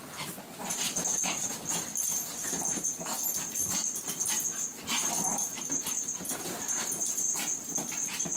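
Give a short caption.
Maltese and Sheltie puppies play-fighting, making short, irregular dog noises throughout.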